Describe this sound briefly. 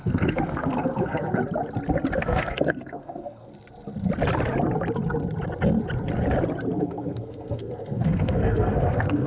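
Scuba regulator underwater.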